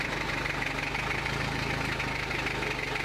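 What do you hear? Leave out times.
Engines running: a steady engine during a ride through the woods behind a Massey tractor.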